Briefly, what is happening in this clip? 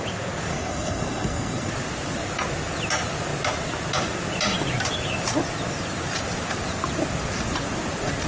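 Hard wooden knocks and clatter of bamboo poles being handled and worked.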